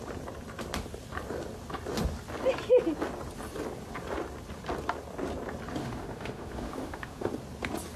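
Cashew nuts roasting in their shells in a pan over an open wood fire, the burning shells crackling and popping irregularly.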